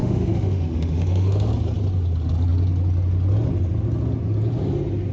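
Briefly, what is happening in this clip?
Car engines running as cars drive slowly past one after another.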